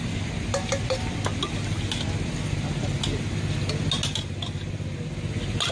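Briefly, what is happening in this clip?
Metal spoon clinking and scraping against a stainless steel mixing bowl as a spicy Thai salad is mixed: a scattering of sharp, irregular clinks over a steady low background hum.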